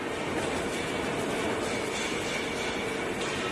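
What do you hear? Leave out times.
Hidden-joint roof panel roll forming machine running, its steel forming rollers driven in a steady mechanical clatter with a constant hum and occasional clicks.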